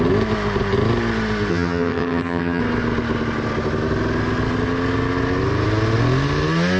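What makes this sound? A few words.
snowmobile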